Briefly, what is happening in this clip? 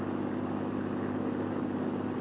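Convair XFY-1 Pogo in flight: its turboprop engine and two contra-rotating propellers make a steady drone.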